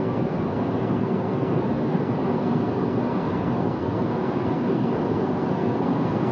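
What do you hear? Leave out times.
Car travelling at motorway speed: a steady rush of tyre and wind noise with the engine underneath.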